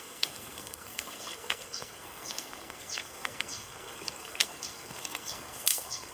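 Dry sticks clicking and cracking as they are handled, with a few sharp cracks, the loudest about four and a half and five and a half seconds in. A bird calls over it in short falling chirps, about two a second.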